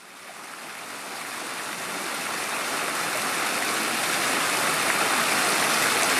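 Fountain water falling and splashing into its stone basin: a steady rush that fades in just after the start and grows gradually louder.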